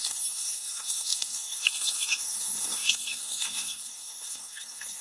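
Batter-coated chicken pieces deep-frying in a pan of hot oil: a steady, high sizzle with many small crackling pops.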